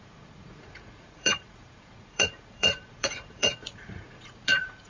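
A metal spoon clinking against a glass bowl about six times, each a sharp tap with a brief ring, as it scoops up noodle soup.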